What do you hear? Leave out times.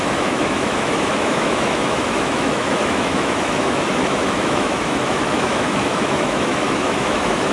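River water rushing through white-water rapids and breaking over boulders: a loud, steady rush with no let-up.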